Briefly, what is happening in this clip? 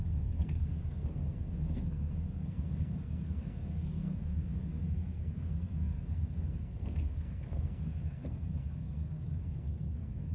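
Steady low rumble of a car in motion, heard from inside the cabin: tyre and road noise with engine drone.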